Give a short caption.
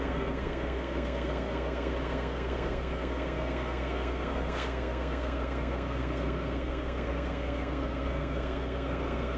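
The diesel engine of a Challenger TerraGator 3244 slurry applicator idling steadily, a deep, even engine note.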